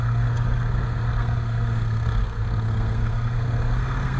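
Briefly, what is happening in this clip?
Engine on a test run, running steadily.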